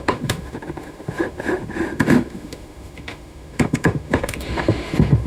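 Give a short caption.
Small T6 Torx screwdriver turning out the top-cover screws of a Conner 2.5-inch laptop hard drive.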